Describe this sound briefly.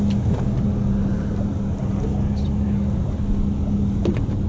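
Boat engine running steadily, a constant low hum with an even drone beneath it, with a few faint clicks.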